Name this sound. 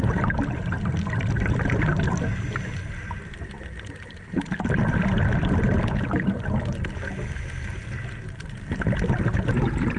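diver bubbles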